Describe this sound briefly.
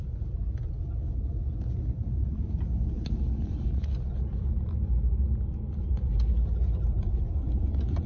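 Steady low rumble of engine and tyres heard inside the cab of a 2018 Chevrolet Silverado with its 6.2 L V8, driving along a snow-covered road, with scattered light clicks.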